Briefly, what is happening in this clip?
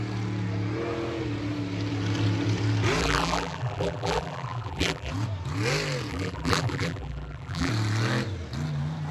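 Illuminator monster truck's engine revving hard and falling back over and over during a freestyle run, with several sharp bangs along the way.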